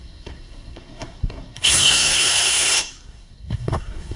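Cordless drill/driver running for about a second as it backs a screw out of an espresso machine's casing, a steady high motor whine that dips slightly as it starts. A few light knocks of handling follow.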